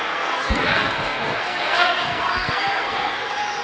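A basketball dribbled on a hardwood gym floor, a few dull bounces at an uneven pace, over the steady chatter of a gym crowd.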